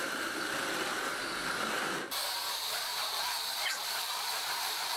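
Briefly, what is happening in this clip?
Axial SCX10 RC rock crawler's electric motor and geared drivetrain whining at a steady pitch.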